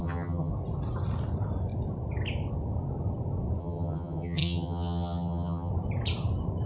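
Forest ambience: a steady high-pitched insect drone, with a bird's short call repeating four times about two seconds apart, over a low steady rumble.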